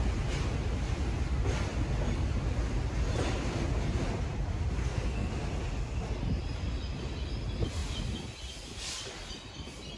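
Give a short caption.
New York City subway train running on the track, a loud rumble with wheels clacking over rail joints.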